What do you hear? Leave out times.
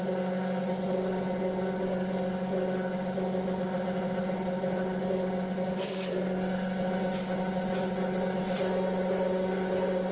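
Battioni Pagani MEC-series rotary vane vacuum pump running with a steady hum.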